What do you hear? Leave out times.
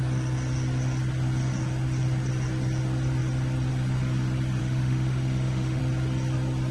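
Tour boat's motor running steadily, a constant low hum that holds one pitch throughout.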